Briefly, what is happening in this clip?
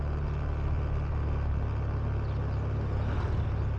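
Steady ride noise from a Honda Beat 125 cc scooter on the move: its engine running at a constant pace under a low rumble of wind and road noise. Other motorbikes pass now and then.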